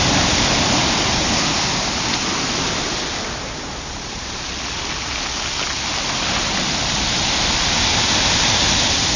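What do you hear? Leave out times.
Sea waves breaking and washing over a rocky, pebbly shore.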